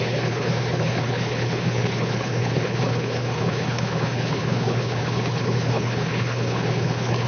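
Steady low hum under a constant hiss, with a few faint ticks.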